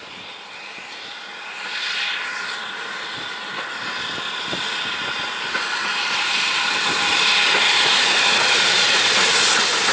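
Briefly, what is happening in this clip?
Steam train drawing near and running past, its wheels clicking over the rail joints under a steady high ringing.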